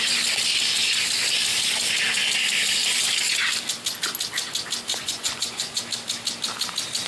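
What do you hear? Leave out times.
Lawn sprinkler spraying with a steady hiss.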